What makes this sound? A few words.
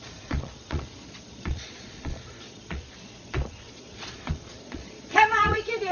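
exercise thuds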